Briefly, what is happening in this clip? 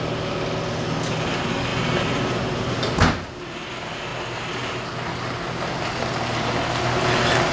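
Garage door opener running as the sectional door rolls up.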